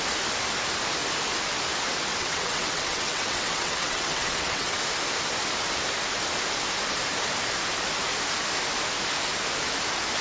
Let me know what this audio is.
Heavy rain in a backyard with people talking
Recorded from balcony of an old house in a city. Apart from the heavy rain you hear people talking from other balconies.
Recorded in Basel, Switzerland.
fieldrecording, soundscape, rain, weather, raindrop, ambiance, raining, ambient, atmosphere, field, ambience, recording, water, drip, wet, drops, field-recording, storm, dripping, raindrops, nature